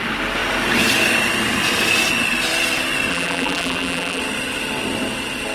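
Electric drive motors and gearbox of a 3D-printed RC screw tank whining as it drives through snow. The whine rises in pitch about half a second in, as it speeds up, and then holds steady.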